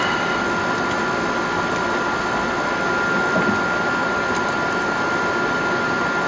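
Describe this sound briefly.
Steady background hiss with a thin constant whine, broken by a few light clicks of the air rifle's metal breech parts being handled.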